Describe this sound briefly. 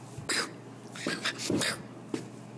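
Japanese Chin dog giving a series of short, sharp, breathy huffs, about eight, in uneven clusters.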